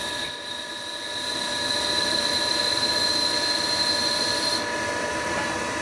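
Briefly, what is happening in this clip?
Nakamura-Tome TMC-15 CNC turning centre running a machining cycle on brass bar stock: a steady mechanical whine with several constant tones.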